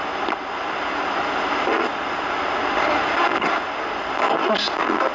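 Hacked RadioShack 20-125 portable radio sweeping stations as a ghost box: steady static hiss with sharp clicks, broken every second or so by brief fragments of broadcast voices.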